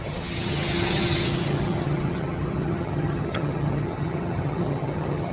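A loud hiss builds over about a second and a half and cuts off sharply, over the steady low hum of a CNC press brake's running machinery.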